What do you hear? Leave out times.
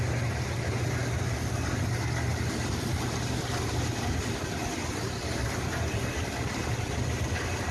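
Steady low machinery drone with an even hiss over it, unbroken throughout.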